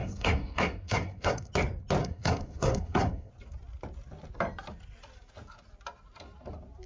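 A quick, even series of sharp knocks, about three a second, like strikes on wood. They stop about three seconds in, leaving only a few faint clicks.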